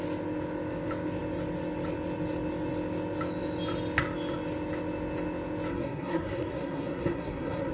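Wooden rolling pin rolling back and forth over flour-dusted dough on a hard counter, a soft repeated rubbing, with one light knock about three and a half seconds in. A steady hum runs underneath.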